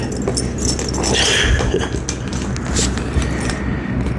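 A serval scuffling and pawing on a wooden floor while it is handled and plays: irregular scratching, rustling and clicks, with a louder noisy burst about one and a half seconds in and quieter scuffles near the end.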